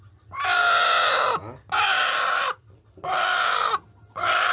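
Broody game hen sitting on eggs, giving four drawn-out protest calls about a second apart as a hand reaches under her: the angry call of a sitting hen disturbed on her nest.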